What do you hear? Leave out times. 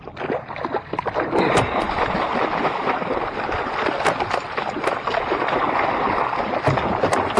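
A hooked wahoo thrashing at the surface alongside a small outrigger boat, throwing up heavy splashing and spray. The splashing is dense.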